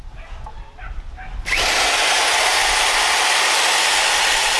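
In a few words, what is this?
chainsaw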